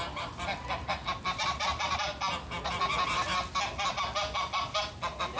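A flock of white domestic geese honking, a rapid, continuous run of short calls, several a second.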